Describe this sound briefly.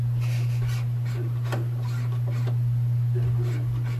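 Low, steady mains hum from a 1949 Admiral 24C15 vacuum-tube television warming up on a variac at about 100 volts.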